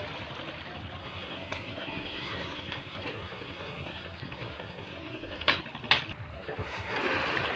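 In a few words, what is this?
waves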